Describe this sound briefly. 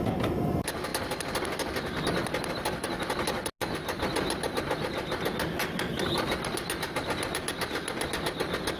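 Mechanical power hammer pounding a hot pattern-welded Damascus steel billet with rapid, steady blows, drawing it out.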